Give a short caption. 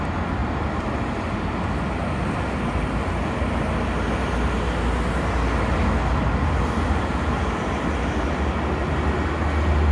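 Hamburg S-Bahn electric train running away along a curving track, heard through a steady background of rail and road traffic noise.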